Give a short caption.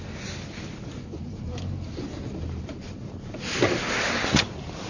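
Hands working behind the glove box at the cabin air filter housing, with faint scattered clicks and knocks.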